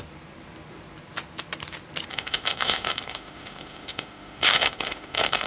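Foil trading-card pack, a 2020 Donruss Optic baseball pack, crinkling in the hands and being torn open. It is quiet for about a second, then there is scattered crackling, and a loud rip comes about four and a half seconds in, with another shortly after.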